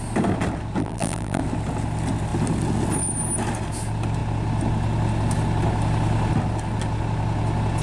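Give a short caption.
Mack MR garbage truck's diesel engine idling.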